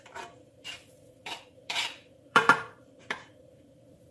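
Cut sausage pieces being scraped off a cutting board into a frying pan: a series of about six short scrapes and knocks of board and utensil against the pan, the loudest pair a little past halfway.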